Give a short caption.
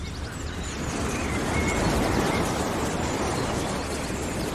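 Outdoor nature ambience.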